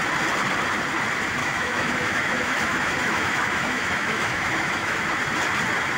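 Steady rain falling on pond water and tree leaves: an even hiss with a few faint drop taps.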